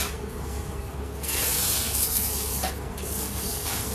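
Cloth rustling and swishing as unstitched suit fabric is lifted and shaken out: a short swish at the start, a longer one of about a second and a half in the middle, and a shorter one near the end. A steady low hum runs beneath.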